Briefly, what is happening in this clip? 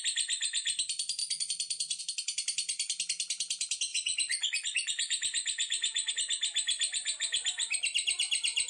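Lovebird chattering in a long unbroken 'ngekek'.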